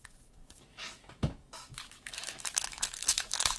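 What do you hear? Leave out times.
Soft clicks of trading cards being flicked through by hand, two sharp knocks as the cards are put down.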